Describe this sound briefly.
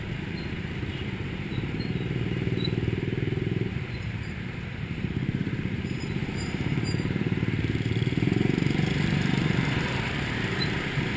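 Motor scooter running at road speed in traffic, heard from the scooter itself: a steady engine and road rumble with wind noise, swelling and easing as it speeds up and slows.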